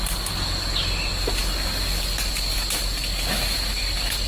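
Steady high insect trilling, cricket- or cicada-like, with scattered sharp clicks and snaps.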